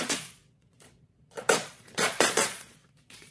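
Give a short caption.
Xpel Tracwrap temporary protective film being peeled off car paint: the adhesive tape crackles and the plastic film crinkles in long runs of rapid, sharp clicks, broken by a few brief pauses.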